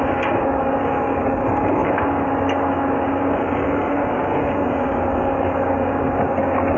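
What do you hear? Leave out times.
Hyundai R220-9SH crawler excavator engine running steadily as its bucket works soil in a drainage ditch, with a few sharp knocks.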